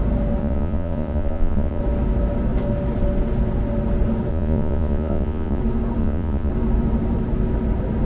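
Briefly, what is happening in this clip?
Steady cabin rumble of an Airbus A321neo airliner with its engines running, carrying several steady hums.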